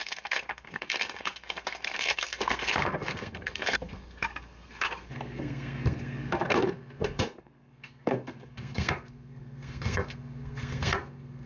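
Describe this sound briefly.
Chef's knife chopping an onion on a wooden cutting board.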